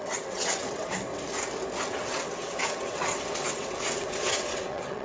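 Fresh banana leaves crinkling and rustling as they are spread and pressed flat by hand, a run of soft irregular crackles over a faint steady hum.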